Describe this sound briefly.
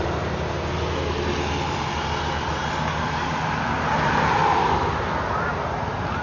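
Road traffic.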